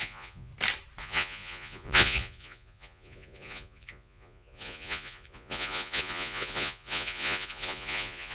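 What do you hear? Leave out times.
White paper sandwich wrapping being handled and unfolded, crinkling and rustling in bursts with short pauses and a few sharp crackles.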